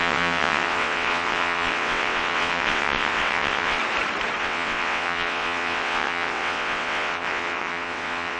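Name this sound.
applause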